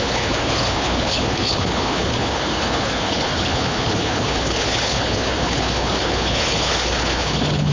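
Steady rushing of fast tidal current along a rocky shore, with two faint clicks about a second in. Near the end a low, steady hum comes in.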